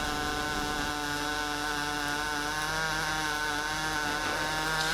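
Pulsed MIG/MAG welding arc running steadily on a steel pipe joint, laying the second cap pass: an even, continuous pitched hum. The hum comes from the current pulsing hundreds of times a second.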